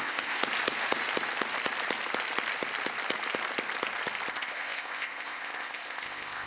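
Outdoor crowd applauding, a dense patter of many hands clapping that dies away near the end.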